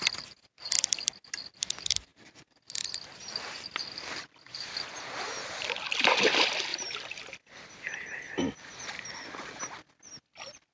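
Dry reed stalks rustling and crackling as they are pushed aside and handled at the water's edge, with one longer, louder rustle about six seconds in. A high steady tone sounds briefly at the start, and short high chirps come in the second half.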